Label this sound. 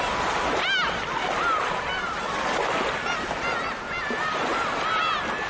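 gull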